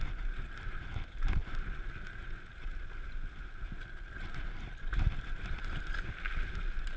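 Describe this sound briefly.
Mountain bike rolling fast down a dirt and gravel trail: steady tyre and drivetrain noise with heavy wind buffeting on the microphone and scattered knocks as the bike hits bumps.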